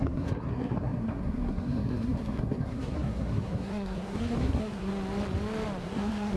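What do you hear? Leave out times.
3DR Iris+ quadcopter's electric motors and propellers buzzing close up as the drone descends, with wind noise on the microphone.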